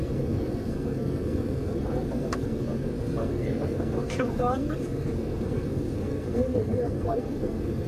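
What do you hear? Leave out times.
Steady low rumble of vehicle traffic, with indistinct voices.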